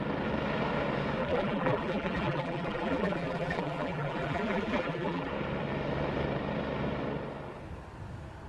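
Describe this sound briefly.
Wind buffeting the microphone in gusts.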